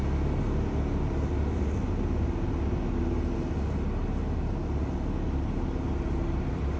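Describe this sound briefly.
Diesel engines of several LiuGong single-drum road rollers running together, a steady deep rumble.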